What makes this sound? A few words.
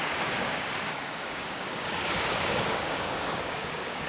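ocean waves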